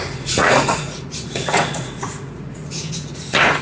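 Pages of a paper rule booklet being turned and handled: three short rustles, the last, near the end, the loudest.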